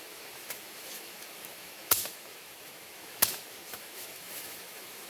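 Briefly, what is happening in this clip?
Machete chopping into a wooden branch.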